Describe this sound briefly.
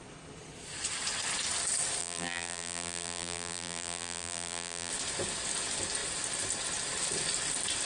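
Flour-dredged pork chops frying in hot oil in a cast-iron skillet.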